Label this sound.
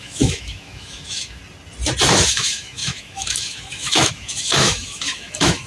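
bedsheet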